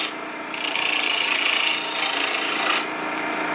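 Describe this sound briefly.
A skew chisel cuts a freshly cut green apple branch spinning on a wood lathe, with the lathe's steady hum underneath.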